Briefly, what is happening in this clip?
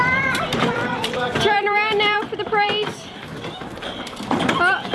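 Young children's high-pitched voices calling out, some notes drawn out long, over the low rumble of plastic ride-on toy car wheels rolling across paving slabs.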